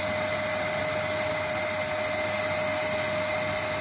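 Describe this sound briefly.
Canister vacuum cleaner motor running steadily, a constant high whine over rushing air, with its exhaust vent partly covered by a sheep's mouth.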